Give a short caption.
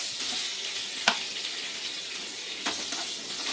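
Small slit brinjals frying in hot oil in a nonstick kadhai, a steady sizzle that eases off slowly as they are stirred with a wooden spatula. A few light knocks of the spatula against the pan.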